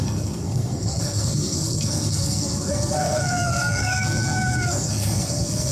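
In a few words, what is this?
rooster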